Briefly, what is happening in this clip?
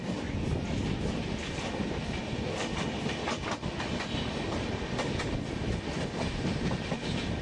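Passenger train coaches rolling slowly through a station, heard from on board, with the wheels clattering and clicking steadily over rail joints and points.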